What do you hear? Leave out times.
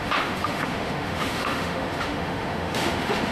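Curved cut-out wooden parts clicking and knocking against each other as they are picked up and handled in pairs.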